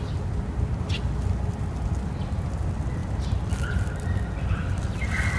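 Outdoor ambience: a steady low rumble with a few faint clicks, and from about three and a half seconds in, steady high-pitched tones that grow stronger near the end.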